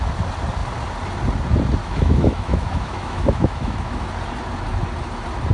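Diesel multiple unit running as it pulls away along the tracks and fades slightly, with irregular low thumps of wind on the microphone.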